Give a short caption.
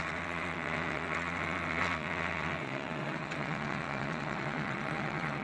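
Case 1150 crawler dozer's engine running steadily at idle.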